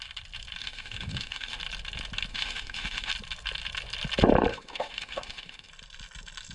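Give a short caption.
Underwater ambience.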